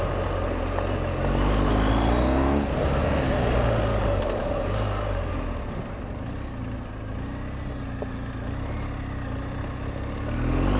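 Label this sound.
motorcycle engine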